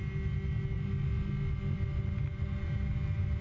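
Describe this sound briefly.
Mazda Miata race car's four-cylinder engine running hard at high revs, with wind rushing past.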